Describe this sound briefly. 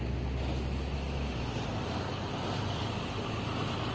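Street traffic with a large vehicle's engine humming close by.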